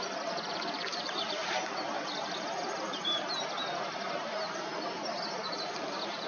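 A small songbird sings high, rapid trills and short chirps over a steady outdoor hiss, with a sharp click near the end.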